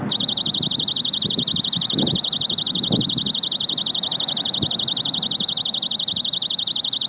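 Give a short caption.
OnGuard disc-lock alarm sounding on a motorcycle brake disc: two short warning beeps.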